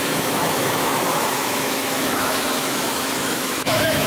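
High-pressure car-wash lance spraying water, a steady hiss with the pump's hum beneath it; it cuts off suddenly near the end.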